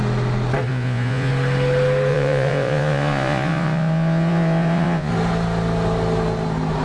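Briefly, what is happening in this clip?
Saloon race car's engine heard from inside the cabin, revving up and down through gear changes.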